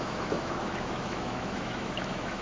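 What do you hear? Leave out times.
Water washing and trickling around the wake of a sailboat motoring under quiet electric drive.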